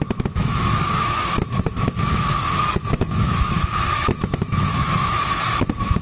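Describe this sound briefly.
Fireworks display: a continuous shrill whistling from many whistling fireworks going up together.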